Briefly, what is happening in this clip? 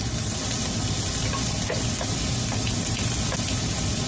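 Julienned ginger sizzling in hot oil in a wok, a steady frying hiss. Scattered light clicks come from a nylon spatula tapping against the plate and the wok.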